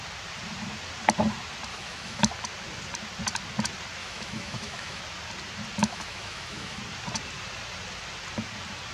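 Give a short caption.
Steady outdoor hiss like light rain or running water.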